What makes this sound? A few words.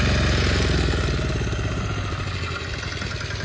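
engine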